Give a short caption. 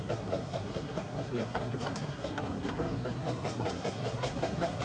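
Coaches of a 15-inch gauge steam train rolling past, their wheels clicking in a quick, steady rhythm over the rail joints over a continuous rumble.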